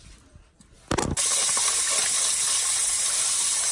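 A knock about a second in, then a kitchen tap running steadily, water pouring over raw chicken pieces in a plastic bowl as they are rinsed.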